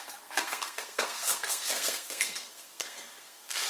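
Small cosmetic packaging and calendar cardboard being handled: scattered clicks and rustles, with a short lull about three seconds in and a louder rustle near the end.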